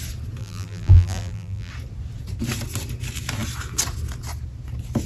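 Oracle cards being drawn and handled: faint rustling and sliding of card stock, with one low thump just over half a second in, the loudest sound.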